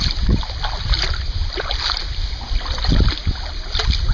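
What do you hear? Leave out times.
Kayak being paddled: water splashing and dripping from the paddle, with irregular low thumps on the hull and a low wind rumble on the microphone.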